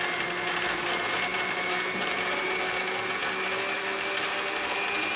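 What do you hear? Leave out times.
Small countertop electric blender running steadily at full speed with its motor humming, blending an avocado shake.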